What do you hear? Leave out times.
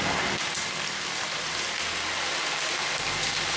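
A burning building.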